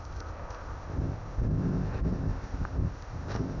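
Low, uneven outdoor rumble with a few faint ticks, the kind made by wind on a handheld camera's microphone.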